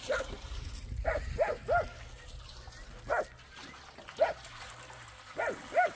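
A dog barking in short, sharp calls, about ten of them at uneven intervals.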